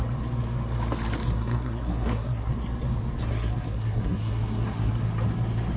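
Small boat's outboard motor running steadily at low speed, with a few knocks as people and dogs move about in the boat.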